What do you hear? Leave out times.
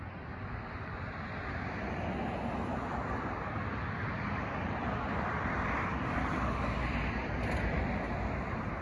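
Road traffic: the noise of two vehicles passing in turn, each swelling and fading.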